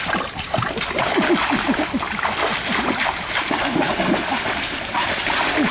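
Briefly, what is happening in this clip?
Feet splashing and sloshing through shallow stream water in quick, irregular steps as a person runs and jumps across it.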